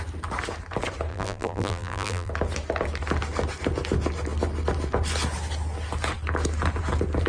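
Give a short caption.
Thick lightweight spackling mixed with white acrylic paint being stirred in a bowl: a run of irregular scraping, squishing strokes with occasional sharper knocks, over a steady low hum.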